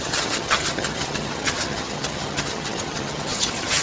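Crumpled paper towel crinkling and rustling as it is handled and dabbed, in many small irregular crackles.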